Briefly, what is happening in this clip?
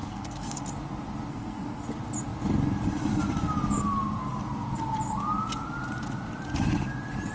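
A siren wailing.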